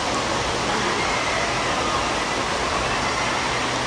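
Steady rushing of water from a water-park play area, an even hiss with no breaks, with a faint din of voices under it.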